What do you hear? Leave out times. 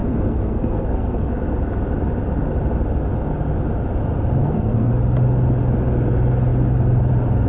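Suzuki Burgman scooter idling at a stop with road traffic rumbling past.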